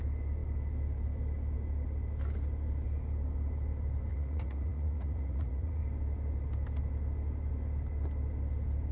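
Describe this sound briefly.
BMW E90's engine idling steadily, a low hum heard inside the cabin, with a faint high whine and a few scattered light clicks.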